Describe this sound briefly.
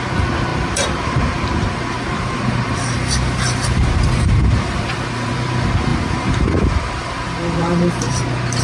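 A cooking utensil scraping and tapping in a frying pan as sausage and onions are turned, giving scattered sharp clicks and a few low knocks over a steady low hum.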